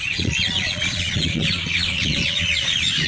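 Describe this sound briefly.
A flock of common mynas chattering together in a tree at dusk, a dense, unbroken stream of overlapping chirps and squawks. Gusts of wind rumble on the microphone underneath.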